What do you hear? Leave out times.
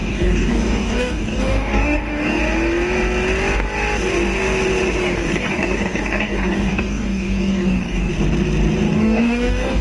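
Chevrolet Corvette Z06's V8 engine under hard driving.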